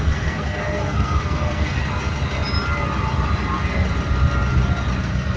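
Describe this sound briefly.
Bomag tandem asphalt roller's diesel engine running with a steady low rumble as the steel drums roll over fresh asphalt.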